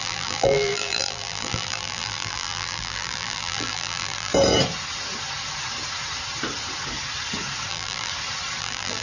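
Steel mixing bowl knocking and clinking against the rim of a metal cooking pot as chopped onions are tipped in, a cluster of knocks about half a second in and one louder metal clank with a short ring near the middle, over a steady low hiss.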